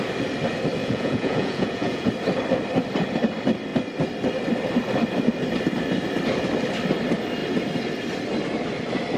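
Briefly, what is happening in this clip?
A JR Freight container train's flatcars rolling past close by: a steady rumble of steel wheels on rail, with a rhythmic clickety-clack as the wheelsets cross the rail joints.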